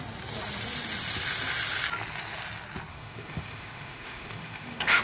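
Hot oil and fried onion masala sizzling in a steel kadhai as cooked rice is tipped in and stirred, the sizzle loudest for the first two seconds and then quieter. A short sharp knock near the end.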